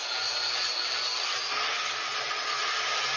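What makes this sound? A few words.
angle grinder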